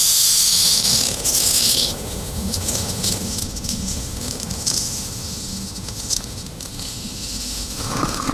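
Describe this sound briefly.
Rattlesnakes buzzing their tail rattles, the defensive warning.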